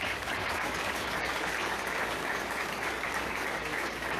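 A congregation applauding: a dense, steady clapping of many hands.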